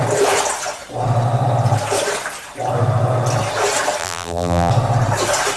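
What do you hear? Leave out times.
AQUA AQW-GS70H top-loading washing machine in its wash cycle.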